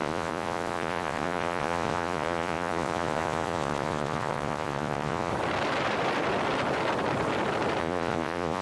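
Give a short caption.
Heavy wind rushing over the microphone in an open-door helicopter in flight, with the steady drone of the helicopter's engine and rotor underneath.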